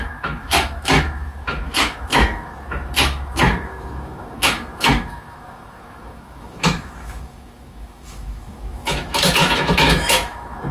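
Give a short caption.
Small steel bars and a steel linkage part clicking and knocking against the steel bed of a bench press as they are shifted into place under the ram.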